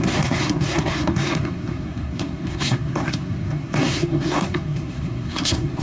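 A paper trimmer's sliding blade cutting cardstock, with sheets being handled and set down: a run of irregular clicks and paper rustles.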